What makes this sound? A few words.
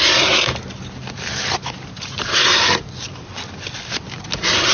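paper rubbing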